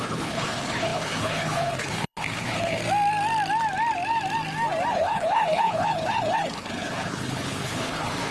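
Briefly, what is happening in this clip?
People talking, most likely in Dagbani, over steady background noise.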